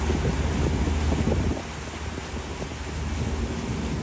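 A small fishing boat's motor running steadily under way, with water rushing in the wake and wind buffeting the microphone. The sound drops in level about two seconds in.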